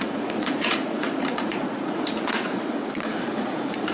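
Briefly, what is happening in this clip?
Irregular, scattered clicks and taps of computer input, like keys and a mouse button being pressed while editing, a few at a time with brief pauses.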